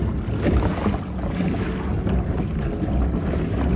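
Water washing and splashing along the hull of a kayak moving through choppy sea, with wind rumbling on the microphone.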